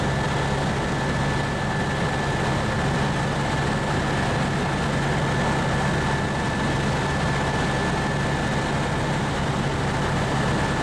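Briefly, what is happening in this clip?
Tour helicopter in flight, heard from inside the cabin: a steady engine and rotor rush with a constant high whine and a low hum.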